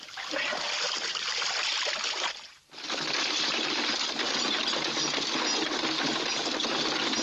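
Water sloshing and splashing in a wooden trough, then, after a break about two and a half seconds in, the quick, dense clatter of several horses' hooves on a dirt trail.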